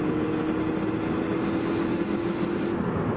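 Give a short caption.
Cabin sound of a Ford Focus ST with a muffler delete cruising at highway speed: steady road and wind noise over the turbo four's engine and exhaust drone.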